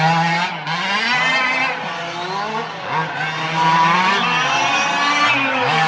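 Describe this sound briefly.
Several 1:5 scale Losi rally RC cars racing, their small two-stroke petrol engines revving up and down in overlapping rising and falling whines.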